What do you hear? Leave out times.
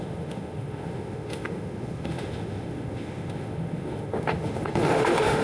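BMX bike on concrete.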